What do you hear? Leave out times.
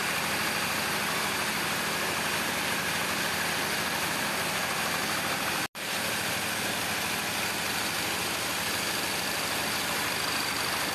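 A rice mill running steadily: the drone of its stationary single-cylinder engine and milling machinery, a low engine hum under loud, even mechanical noise. The sound cuts out for a moment a few times.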